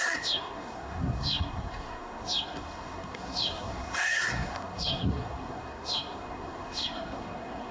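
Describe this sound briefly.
American crows calling.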